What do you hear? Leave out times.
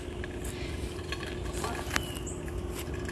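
A truck engine running steadily on the road, heard as a constant low hum with rumble, with a few faint clicks and rustles.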